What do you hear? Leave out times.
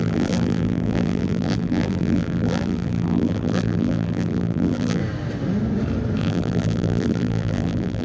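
A crowd of off-road dirt bike engines idling and revving together, with many overlapping throttle blips rising and falling in pitch.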